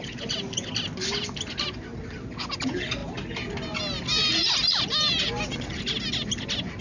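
Zebra finches chirping in a cage, short calls scattered throughout and a dense flurry of rapid calls about halfway through, over a low steady hum of shop background noise.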